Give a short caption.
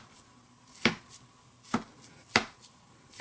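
A blade cutting down through a packed mass of glow-in-the-dark Orbeez water beads.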